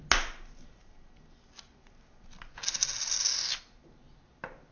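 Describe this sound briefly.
Small sharp metal clicks and taps, about six spread out, from handling and opening a vintage wristwatch case with a tool.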